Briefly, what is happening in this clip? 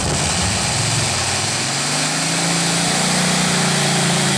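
Modified multi-engine pulling tractor running at full power as it drags the weight sled, its engine note wavering up and down.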